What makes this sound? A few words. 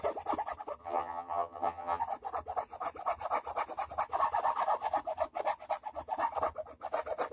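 hand file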